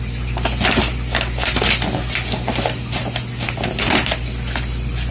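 Brown paper bag rustling and crinkling in irregular crackles as a cat moves its head and paws about inside it, with a few sharper crackles, the loudest about three and a half seconds in.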